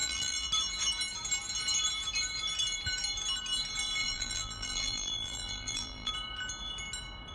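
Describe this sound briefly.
Metal chimes jingling.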